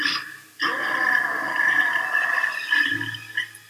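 A zombie's throaty cry from a horror film soundtrack: a short burst, then a longer held cry of about two seconds that fades, leaving a low hum near the end.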